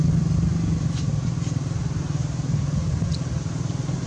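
An engine running close by, a steady low rumble, with a few faint clicks over it.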